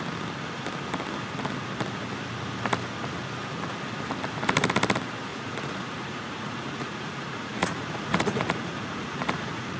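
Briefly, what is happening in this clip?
Cabin noise of a 2005 MCI D4500CL coach bus at highway speed: a steady rush of road and engine noise with a faint steady whine, broken by frequent sharp rattles and clicks that come in clusters several times.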